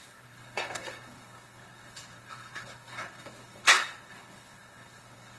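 Plastic clicks and knocks from handling a radio-controlled car's chassis and plastic cover, a few scattered knocks with one sharp loud one about three and a half seconds in. A low steady hum runs underneath.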